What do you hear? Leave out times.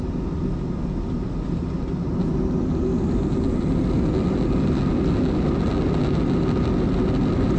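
Cabin noise inside an Airbus A321-211 on takeoff, from its CFM56-5B turbofan engines at takeoff thrust.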